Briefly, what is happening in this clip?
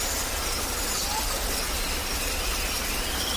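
Outdoor ambience.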